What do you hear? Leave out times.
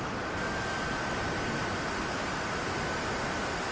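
RC Shockwave jet's turbine engine heard from a camera on the airframe in flight. A loud, steady rush of airflow carries a thin high whine that steps up and down in pitch a few times.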